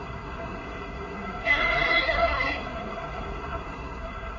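Diesel locomotive horn giving one short blast of about a second on a single steady high tone, over a low steady background hum.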